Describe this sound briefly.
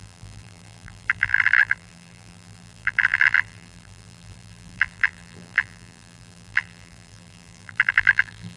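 Turkey calling: two short bursts of yelps and a scatter of single clucks.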